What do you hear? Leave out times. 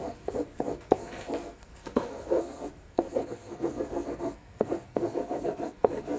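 Pen writing by hand on a whiteboard: a run of short, irregular rubbing strokes as words are written out, with brief pauses between them.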